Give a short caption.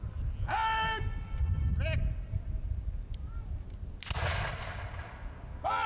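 Reenactment field cannon firing blank black-powder charges.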